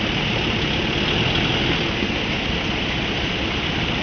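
Pickup truck's engine running as it drives slowly past, a steady low rumble.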